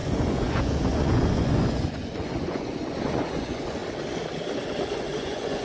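Open metal cable car travelling along its steel cable: a steady low rumble mixed with wind on the microphone. The rumble is heaviest for the first two seconds, then eases to a lighter, steady noise.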